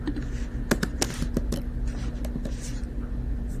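Irregular light clicks and taps of a laptop being operated, over a steady low hum.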